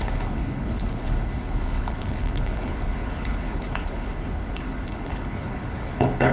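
Coloured pencil being turned in a small plastic handheld sharpener, faint scraping and light clicks as the blade shaves the wood. About six seconds in come four quick, loud knocks close together.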